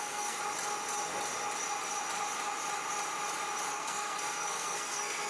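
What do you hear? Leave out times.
High-speed CNC roll lathe turning a milling roll: a steady mechanical drone of the spindle drive and cut, with a few thin, steady high whines over it.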